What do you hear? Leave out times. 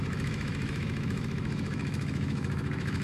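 Single-cylinder diesel engine of a two-wheel walking tractor running under load while it hauls a trailer of rice sacks through mud where it is stuck.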